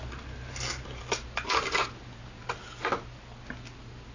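Clear plastic lure packaging being opened by hand: a run of sharp clicks and crackles between about one and two seconds in, and one more click a little past three seconds.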